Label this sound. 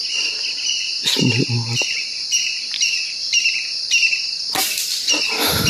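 air rifle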